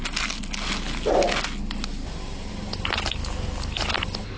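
A single thump about a second in, then a string of sharp crackles and pops near the end as a car tyre rolls over plastic toothpaste tubes, squashing them so the paste squirts out.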